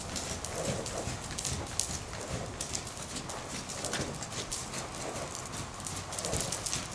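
Hoofbeats of a black Hanoverian mare moving loose on an indoor arena's dirt footing: a steady run of short, soft thuds and scuffs.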